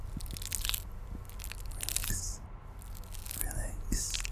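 Long pointed artificial nails clicking and tapping close to the microphone, in quick clusters of crisp clicks with a couple of short hissy rustles.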